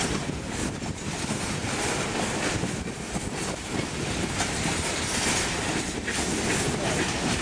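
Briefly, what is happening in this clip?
Coal train's freight cars rolling past at low speed, a steady rumble with steel wheels clicking over the rail joints.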